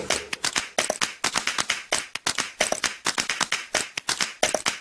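A quick, irregular run of sharp claps, several a second, that stops abruptly.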